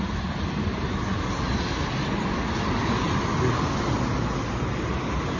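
Steady city road traffic: cars driving past close by on a busy street, a continuous rush of engines and tyres on the road.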